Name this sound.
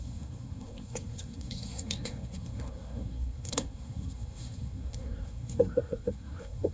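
scissors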